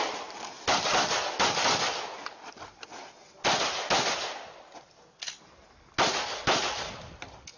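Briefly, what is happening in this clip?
Semi-automatic pistol shots fired in rapid pairs on a stage, with short pauses between strings as the shooter moves. Each shot is sharp and loud with a brief echo.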